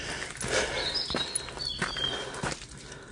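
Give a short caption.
Footsteps on a gravel woodland path, with a few bird calls.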